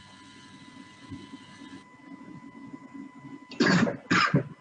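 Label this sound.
cough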